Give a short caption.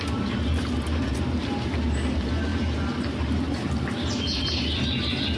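Domestic cat growling low and continuously while it eats, guarding the piece of prey or meat it holds, with small crunching clicks of chewing.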